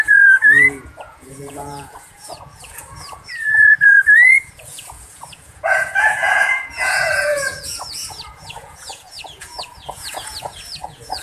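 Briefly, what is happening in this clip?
Female white-rumped shama calling.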